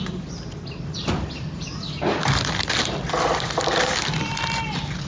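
Thin plastic packet crinkling as it is handled, in rustling bursts over the second half.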